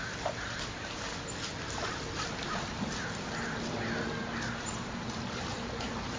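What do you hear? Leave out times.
Scattered bird calls.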